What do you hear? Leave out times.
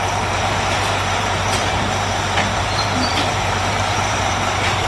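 Diesel engines of Caterpillar 583 sideboom pipelayers running steadily under load, a constant low hum with machinery noise over it, while the booms hold and lower a locomotive onto the rails.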